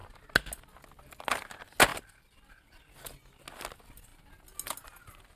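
Heavy knife chopping pieces of goat meat on a wooden stump block: about six uneven chops, the loudest a little past one and a half seconds in.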